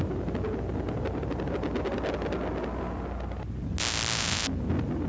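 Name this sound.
static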